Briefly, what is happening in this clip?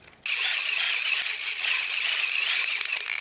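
Plastic gear train of a toy helicopter being hand-cranked hard, spinning its small motor as a generator under a heavy load.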